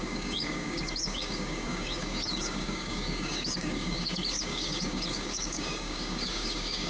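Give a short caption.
Birds chirping and calling: many short, high chirps scattered irregularly, over a steady low background murmur.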